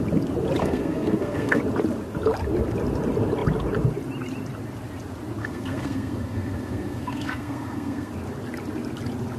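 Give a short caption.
Underwater ambience: a steady low rush of water with scattered sharp clicks.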